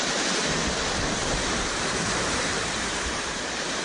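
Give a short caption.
Steady rush of river rapids.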